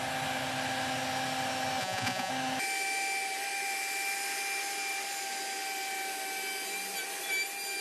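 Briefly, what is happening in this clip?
CNC router spindle running steadily as a surfacing bit fly-cuts across a hardwood slab to flatten it, with the dust extraction running.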